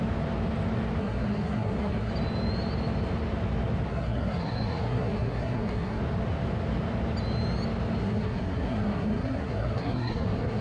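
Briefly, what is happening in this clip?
Steady hum of a moored lake freighter's machinery running.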